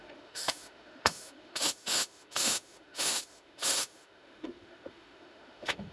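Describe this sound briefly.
Welding torch laying a series of short tack welds on thin car-body sheet steel, joining a replacement rear inner wheel arch panel.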